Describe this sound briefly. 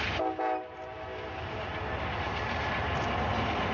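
Amtrak GE P42DC diesel locomotives hauling a passenger train across a steel trestle: steady engine and wheel running noise.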